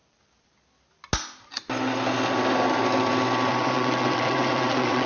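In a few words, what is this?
drill press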